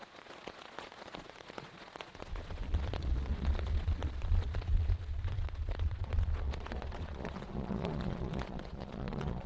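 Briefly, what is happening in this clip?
Steady rain falling on a tarp overhead and on the ground around it, a dense run of drop ticks.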